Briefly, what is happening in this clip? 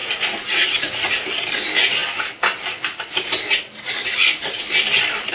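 A metal fork stirring dry flour, cocoa powder and sugar in a bowl for cake batter, scraping and clinking against the bowl in repeated irregular strokes.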